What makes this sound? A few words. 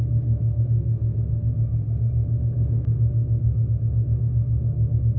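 boat engine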